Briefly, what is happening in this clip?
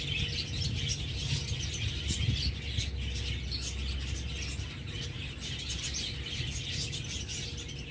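Small birds chirping continuously in a dense chorus, over a low rumble.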